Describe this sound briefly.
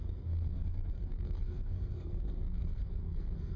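A Honda Fit driving through deep snow ruts, heard from inside the cabin: a steady low rumble of engine and tyres.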